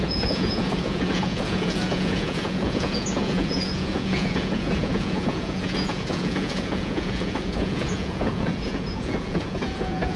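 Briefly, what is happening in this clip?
Freight train cars (tank cars and covered hoppers) rolling past at close range.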